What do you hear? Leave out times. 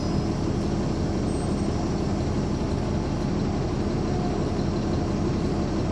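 Caterpillar C13 ACERT diesel engine of a 2009 NABI 416.15 transit bus running steadily under way, driving through a ZF Ecomat six-speed automatic.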